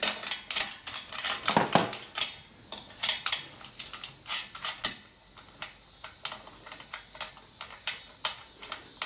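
Ratchet wrench clicking as it turns a nut on a carriage bolt, in a run of sharp clicks that settles to about three a second.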